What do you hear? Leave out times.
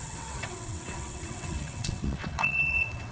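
Mobility scooter's reverse warning beeper (a Vita scooter).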